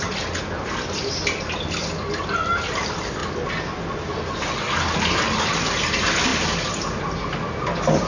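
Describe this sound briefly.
Washing up at a kitchen sink, with tap water running and dripping.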